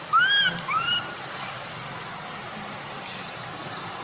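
Baby long-tailed macaque giving two short, high-pitched arching squeals about half a second apart near the start, the second fainter.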